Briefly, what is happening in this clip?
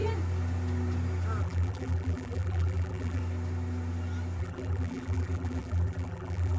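A steady, loud low hum, with faint voices talking in the background.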